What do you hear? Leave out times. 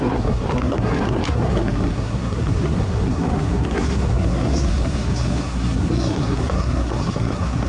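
Steady rumble of a vehicle driving along a road, with wind buffeting the microphone.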